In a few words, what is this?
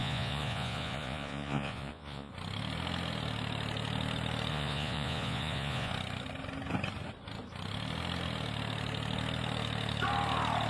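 tractor engine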